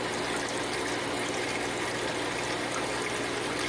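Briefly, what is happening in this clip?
Aquarium water running steadily, a quiet continuous trickle from the tank's filter circulation, under a low steady hum, with a few faint ticks.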